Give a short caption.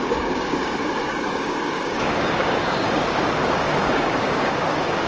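Steady rushing of a swollen river: an even hiss of flowing water with no separate splashes standing out.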